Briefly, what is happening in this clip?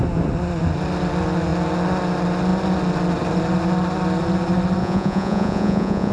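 Blade 350 QX2 quadcopter's four electric motors and propellers whirring steadily, heard from the camera on board, the pitch rising and falling a little as the motor speeds change.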